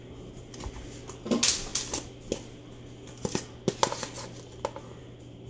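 Scattered light clicks and scrapes of a utensil against dishes as chopped onion is added to a stainless saucepan, over a faint steady low hum.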